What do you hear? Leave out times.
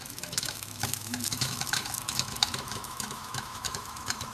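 Popcorn kernels and oil sizzling and crackling inside a covered pot on a gas burner, a dense run of small sharp snaps.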